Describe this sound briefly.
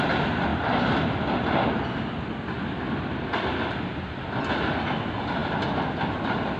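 Cars and motorcycles driving off a ferry's steel vehicle ramp onto the dock. Engines and tyres make a steady noise, with repeated clanks as wheels roll over the ramp plates.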